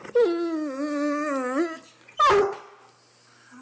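Great Dane vocalizing to ask for a walk: one long, wavering, whine-like howl lasting about a second and a half, then a single short, loud bark.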